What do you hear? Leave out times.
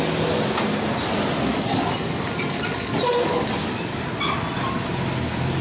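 Heavy container truck pulling a shipping-container trailer on a road: a steady diesel engine rumble with tyre and road noise and a few knocks.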